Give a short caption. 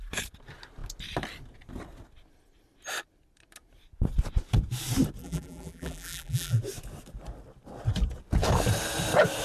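Hands-on floor-covering work.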